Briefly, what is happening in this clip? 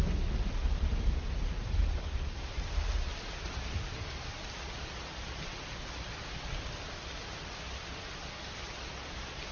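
Steady rain hiss with two rolls of thunder.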